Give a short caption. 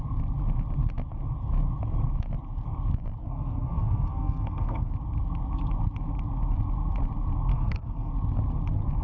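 Wind buffeting a bicycle-mounted action camera's microphone at race speed, a steady low rumble with road and tyre noise, broken by scattered sharp clicks.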